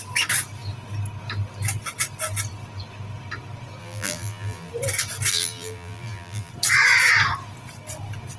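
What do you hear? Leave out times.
Hand sickle scraping and cutting at the fibrous base of a young date palm's fronds: scattered scratchy clicks.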